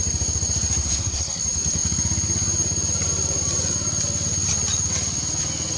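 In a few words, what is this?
vehicle engine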